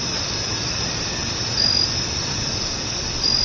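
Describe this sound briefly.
Crickets trilling steadily in a continuous high-pitched chorus.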